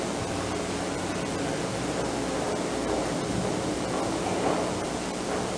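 Steady hiss of the recording's room tone during a silence, with faint soft rustles and a short sharp click near the end.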